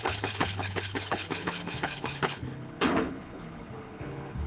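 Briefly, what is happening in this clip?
Partly roasted coffee beans rattling inside a glass-lidded saucepan as it is shaken over a gas burner.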